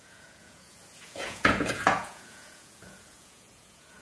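Spoon scraping and knocking against a clay pot and a ceramic plate while serving mashed tapioca, with two sharp knocks about half a second apart in the middle.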